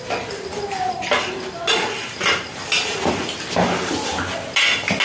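Stainless steel plates and a spoon clinking and scraping as people eat, in scattered light clicks, with a cluster of sharper, louder clinks near the end.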